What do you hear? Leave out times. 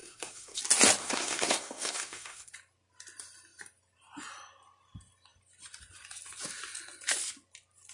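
Paper envelopes and mailers being handled and torn open by hand: irregular tearing, rustling and crinkling.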